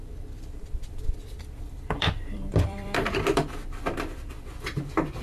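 Light knocks and clicks of plastic kitchen containers being handled and set down on a countertop: a plastic milk jug, a small measuring cup and a small food-colouring bottle. The knocks come irregularly from about two seconds in, the sharpest two close together near the start of them.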